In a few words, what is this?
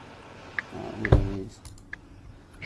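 clicks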